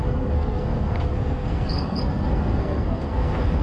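Street traffic noise: a steady, loud low rumble.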